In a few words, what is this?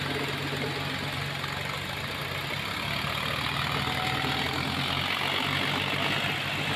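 tractor engine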